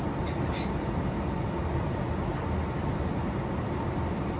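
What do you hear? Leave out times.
Steady cabin noise of a Boeing 787-8 in cruise: an even, low rush of airflow and engines that doesn't change.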